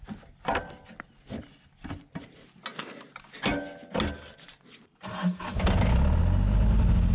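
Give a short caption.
Scattered metallic clinks and knocks of steel parts and tools being handled while a hydraulic thumb kit is fitted to a mini excavator's arm.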